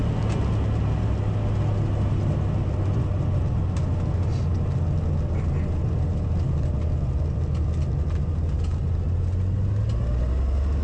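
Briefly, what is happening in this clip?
A Cessna 182's six-cylinder piston engine and propeller running at low power through the approach and landing, with a rush of wind.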